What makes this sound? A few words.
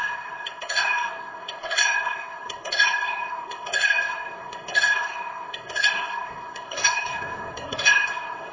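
level crossing bell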